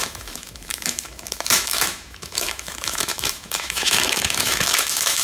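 Clear cellophane wrap being peeled and torn off a perfume box, crinkling and crackling in irregular bursts that grow busier in the second half.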